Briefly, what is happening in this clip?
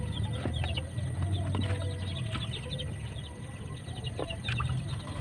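Light knocks and clatter of cut fish pieces and plastic bowls and food containers being handled, with animal calls in the background.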